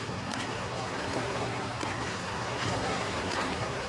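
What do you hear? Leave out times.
Steady rushing of breaking surf and wind, with scattered faint clicks and a low steady hum underneath.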